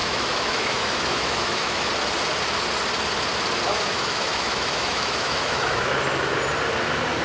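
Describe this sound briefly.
Street traffic.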